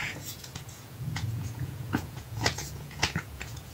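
A few faint plastic clicks and taps of Blu-ray discs being pressed and worked loose from the stacked centre hub of a multi-disc Blu-ray case, with one sharper click near the end.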